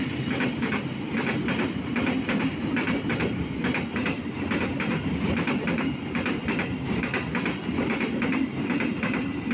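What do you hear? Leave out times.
KAI CC 206 diesel-electric freight locomotive approaching.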